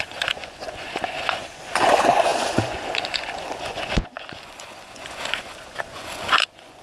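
Close handling noise: jacket fabric rustling and scraping against the body-worn microphone as he moves and crouches on the shore, with two sharp knocks, one about four seconds in and one near the end.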